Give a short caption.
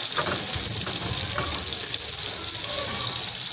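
Sliced onions sizzling in hot oil in an aluminium pot as they fry to brown, with a steel ladle stirring and clinking against the pot.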